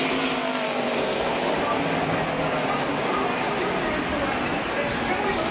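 NASCAR Cup stock car V8 engines running together on track, a steady drone with several engine tones rising and falling slowly over a constant noisy background.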